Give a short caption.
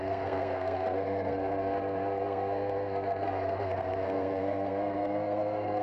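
Small engine of a motorised bicycle running steadily under way.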